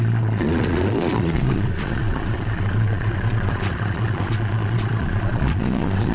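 Toyota Land Cruiser 76's V8 diesel engine revving up and down under load as it struggles on a rocky climb, its wheels slipping without traction control, with scattered clicks and crunches of stones.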